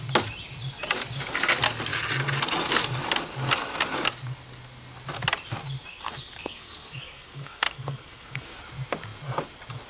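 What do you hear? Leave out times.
Red plastic toy wheelbarrow being pushed along a concrete path, its plastic body and wheel knocking and clattering at irregular moments.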